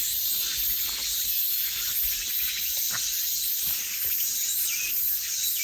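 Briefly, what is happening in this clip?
Insects buzzing steadily at a high pitch, with a few short chirps mixed in.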